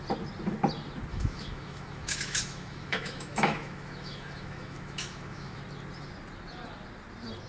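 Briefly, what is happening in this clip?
M16 rifle being stripped by hand: its metal parts click and clink in scattered sharp clicks.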